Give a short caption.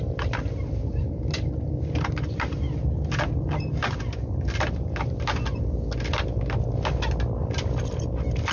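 Gill net running over the side of a fishing boat, its lead line and floats clicking and knocking irregularly against the hull, with a few louder knocks, over a steady low rumble.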